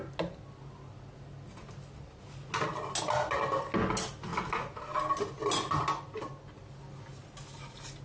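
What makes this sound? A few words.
food processor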